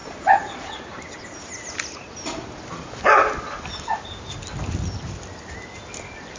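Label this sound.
dog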